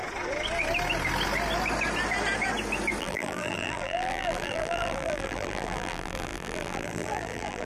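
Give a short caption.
A heavy vehicle engine running steadily under crowd chatter and shouting.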